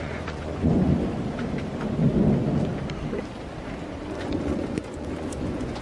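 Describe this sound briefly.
Rain mixed with small hail pellets falling on a wooden porch deck and railing: a steady hiss with scattered sharp ticks of pellets striking.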